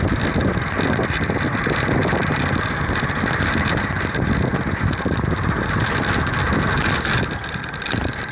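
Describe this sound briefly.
Motor vehicle engine running steadily while riding along a dirt road.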